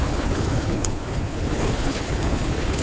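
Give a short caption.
Steady rumble of wind buffeting the microphone and ocean surf breaking on the rocks, with a few short clicks and scrapes of hands and gear on granite while climbing.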